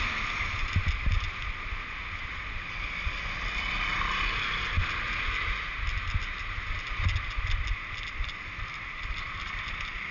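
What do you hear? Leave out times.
Muffled ride noise from a bicycle rolling over cobblestones.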